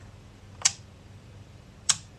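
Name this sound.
control knob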